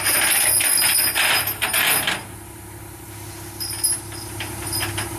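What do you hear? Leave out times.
An engine idling steadily with a low hum.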